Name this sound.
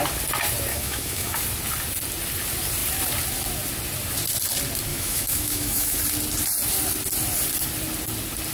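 leaf rustling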